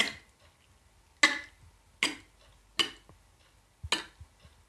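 Beatboxing hollow-throat K release: the tongue held against the roof of the mouth with the throat expanded, then let go, giving a sharp hollow click. It is repeated about five times, roughly a second apart.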